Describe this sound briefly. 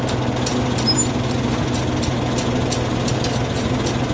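1973 Ford 4000 tractor's three-cylinder engine idling steadily.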